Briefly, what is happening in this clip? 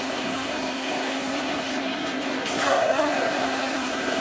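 Small wood lathe running with a steady motor hum while a hand-held turning tool cuts and scrapes a spinning wooden spindle, giving a continuous rubbing hiss of shavings.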